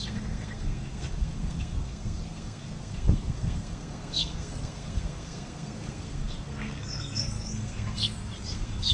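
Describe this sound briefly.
Small wild birds chirping in short, scattered calls at a backyard feeder, over a steady low hum. A few dull low thumps come through.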